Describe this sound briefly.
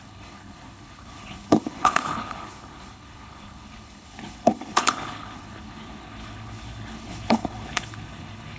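Cricket bat striking the ball in repeated practice shots.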